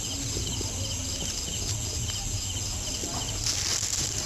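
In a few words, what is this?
fishing net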